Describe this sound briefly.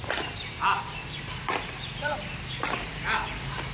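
Badminton rackets striking a shuttlecock during a rally.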